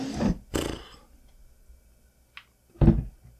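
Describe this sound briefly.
A cardboard board-game box being opened: a rustling, scraping stretch as the lid and contents are handled.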